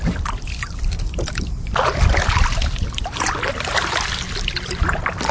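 Double-bladed kayak paddle strokes, the blades dipping and splashing in the water, busier from about one and a half seconds in, with water running off the raised blade. A low wind rumble on the microphone lies underneath.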